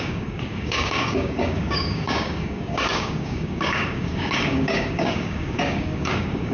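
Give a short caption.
Badminton rackets striking a shuttlecock during a rally, heard as sharp, irregular knocks and clicks.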